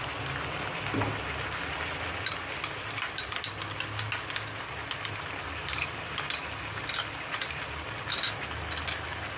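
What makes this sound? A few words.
frying food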